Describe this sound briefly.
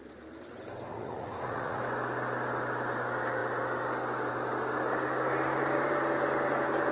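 GAZ-66 truck's V8 petrol engine revving up and running hard under load as the truck climbs out of a ditch.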